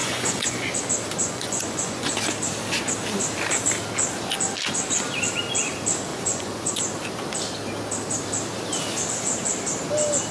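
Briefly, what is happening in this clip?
Insects chirping in a steady train of short, high pulses, faint, with a few sharp clicks.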